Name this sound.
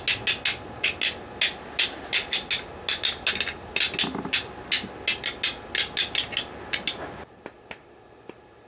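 clicks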